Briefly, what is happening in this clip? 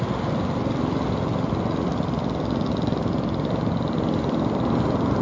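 Motors of small outrigger fishing boats running steadily under way, growing a little louder as the nearest boat comes closer.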